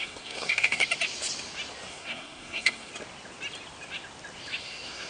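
Vultures and spotted hyenas squabbling over a carcass: short, high squealing and cackling calls, with a fast chattering run about a second in and one sharp call near the three-second mark.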